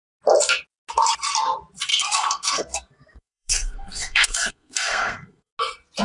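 Short bursts of metal scraping and clinking as hand tools work on rusty vintage Honda motorcycle parts during dismantling. The bursts are separate snippets with dead silence cut between them.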